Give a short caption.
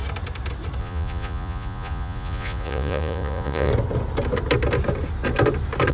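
Handling noise from wiring work: wires, plastic plug connectors and terminal connectors being moved and pressed together, giving scattered clicks and rustles.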